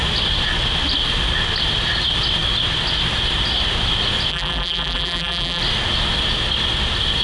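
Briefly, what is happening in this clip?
Outdoor ambience: a steady, high-pitched insect-like trill with many short, high chirps over it, above a steady low rumble.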